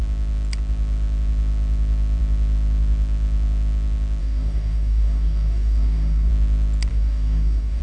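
Steady low electrical hum with a stack of overtones, with four sharp computer mouse clicks: one at the start, one just under a second in, and two near the end, about two seconds apart.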